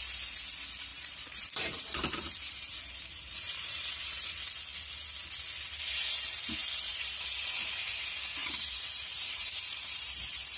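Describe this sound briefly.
Marinated chicken drumsticks sizzling in oil on a heavy dosa pan (tawa) over a low flame, with a steady high hiss that swells now and then as a metal spatula turns and scrapes the pieces.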